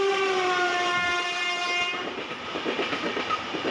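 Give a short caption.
An Indian Railways express train passes at high speed.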